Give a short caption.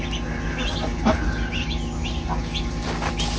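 Domestic ducklings peeping softly and repeatedly, short high calls overlapping throughout.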